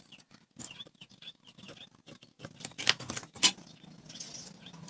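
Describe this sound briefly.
A craft knife scoring a wooden popsicle stick on a board: small scratches and clicks.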